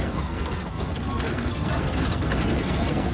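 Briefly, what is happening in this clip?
Lifted Geo Tracker's four-cylinder engine heard from inside the cab while driving off-road: a whine repeatedly rises as it accelerates and drops back at the gear changes of its manual gearbox. Scattered knocks from the body and suspension over the rough track.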